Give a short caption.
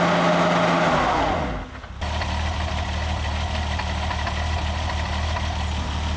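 BMW E30 325i Touring's 2.5-litre straight-six held at high, steady revs while the rear wheel spins in a burnout, with a hiss of tyre noise over the engine.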